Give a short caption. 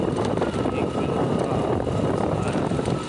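Hero Splendor motorcycle running steadily at road speed, its engine noise mixed with wind rushing over the microphone, and a steady high whine underneath.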